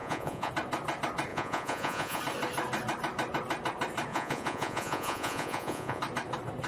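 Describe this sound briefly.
Water coaster boat being hauled up its lift hill.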